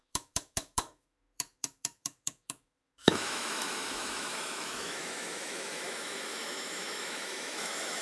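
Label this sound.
spray can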